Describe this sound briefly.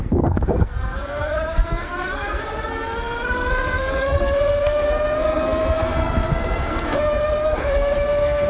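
A 48 V 1000 W mid-drive electric bike motor whining, its pitch rising steadily as the bike accelerates under power.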